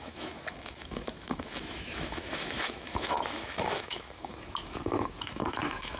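Siberian husky gnawing on a chew bone: irregular crunching and clicking bites, sparse at first, then louder and more frequent in the last couple of seconds.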